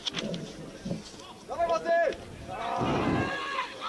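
Two drawn-out shouts from men on an outdoor football pitch during play around a corner kick. The first, about two seconds in, is short and loud; a longer one follows about three seconds in. A few faint short knocks come near the start.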